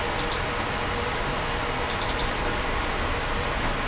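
A few faint computer mouse and keyboard clicks over a steady background hiss: one about half a second in, a quick cluster a little after two seconds, and one near the end.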